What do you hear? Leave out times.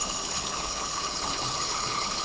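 Bathtub faucet running steadily, water pouring into the tub as a fish is rinsed under the stream.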